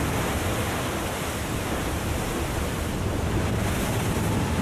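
Stormy open sea: wind and heavy waves in a steady, full rush of noise with a deep low rumble.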